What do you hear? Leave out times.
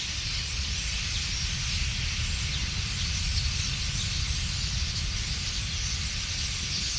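A huge flock of common starlings, heard as a dense hissing chatter of countless calls, with a low rumble underneath.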